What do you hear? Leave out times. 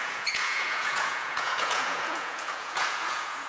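Speed-ball rackets striking the tethered ball in quick exchanges: many short, sharp hits at uneven intervals, with voices in the hall behind.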